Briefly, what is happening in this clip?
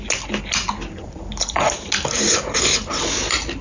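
Wet chewing, lip smacking and biting on beef bone meat and bamboo shoot in a chilli gravy, with many quick, irregular clicks and smacks.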